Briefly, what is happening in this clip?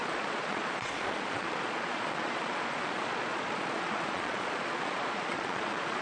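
Steady rushing of a river, with the sharp cracks of an axe splitting firewood rounds.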